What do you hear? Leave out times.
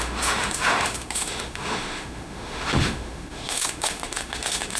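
Plastic trigger spray bottle misting water onto a scar transfer in a quick series of sprays, wetting it to release it from its backing paper.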